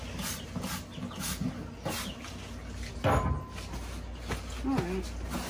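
Gloved hand wiping the inside of a window air conditioner's plastic housing with a paper towel: faint, irregular rubbing strokes, and one sharp knock a little over two and a half seconds in.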